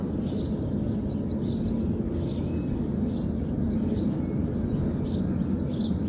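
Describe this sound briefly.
Small birds chirping continually, many short high chirps, over a steady low background noise.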